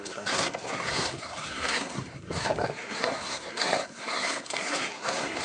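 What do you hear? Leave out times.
Radio-controlled scale crawler trucks crawling over rough rocks: small electric motors and geartrains whining as they drive, with irregular clicks and knocks of tyres and chassis against the stones.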